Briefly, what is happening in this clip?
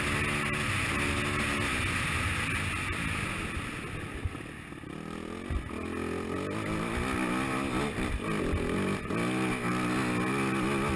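AJP SPR 310 enduro motorcycle's single-cylinder engine pulling steadily under load on a gravel track, holding revs for long stretches with a few shifts in pitch, over wind and tyre noise.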